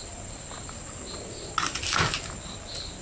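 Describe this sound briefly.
A kitchen knife cutting through raw onions on a banana leaf.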